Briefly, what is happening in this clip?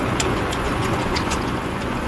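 Eating by hand: chewing and mouth clicks.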